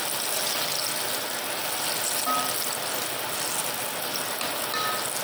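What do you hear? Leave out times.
Vegetable slices deep-frying in hot oil in a pot, a steady sizzle.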